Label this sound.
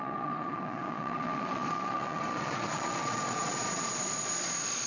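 airliner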